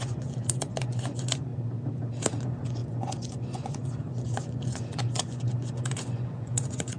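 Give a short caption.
Photocards and plastic binder sleeves being handled, with irregular small clicks, crinkles and scratches of plastic and card.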